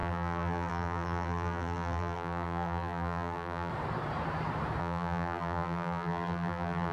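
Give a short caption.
A vehicle engine running steadily with a low hum whose pitch drifts slightly.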